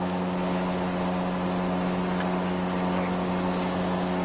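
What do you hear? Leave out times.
Heavy machinery running with a steady, droning hum.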